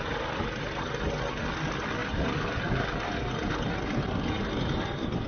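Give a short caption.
Cycle kart's small engine running while the kart is driven along the road.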